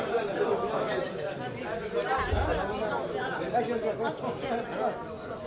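Overlapping chatter of several people talking at once in a large room, with a brief low thud about two seconds in.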